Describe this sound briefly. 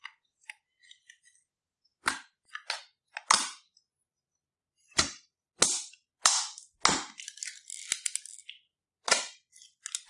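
Clear glitter slime being poked, squeezed and stretched by hand, giving off sharp, irregular pops and clicks as trapped air bursts. The pops come in quick clusters with quieter gaps between them.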